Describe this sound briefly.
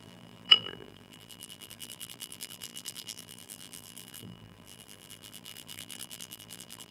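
Toothbrush bristles scrubbing a rusty pocket knife in vinegar in quick strokes, working off rust loosened by an overnight soak.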